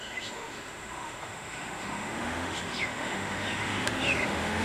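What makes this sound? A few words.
motorcycle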